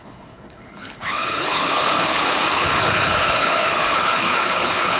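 Cuckoo InsPure PowerClone cordless stick vacuum starts about a second in, then runs steadily with a high whine.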